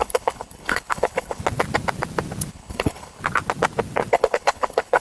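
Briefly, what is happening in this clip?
Crunching of brittle, chalk-like white chunks being bitten and chewed: rapid, crisp crackles in several bursts with short pauses between them.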